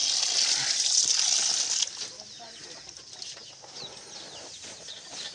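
Water pouring steadily from a pipe into a basin of fish, cutting off suddenly about two seconds in. After that, faint bird calls.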